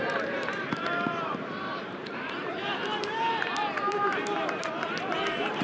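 Football stadium crowd: many voices calling and chattering at once, with scattered sharp clicks.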